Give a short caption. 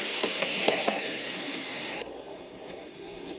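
N-scale model train running on the layout's track.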